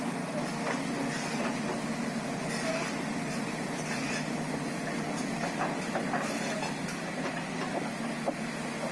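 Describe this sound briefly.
Hydraulic excavator's diesel engine running steadily under load as it drags a stripped excavator undercarriage, with the steel crawler tracks grinding along the gravel.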